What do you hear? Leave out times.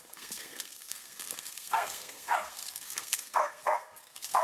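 Hunting dog barking at a wild boar it is holding at bay, about nine short barks, mostly in pairs.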